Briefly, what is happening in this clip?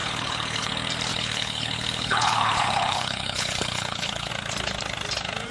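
Steady low tractor-engine drone, with a few short pitched calls over it.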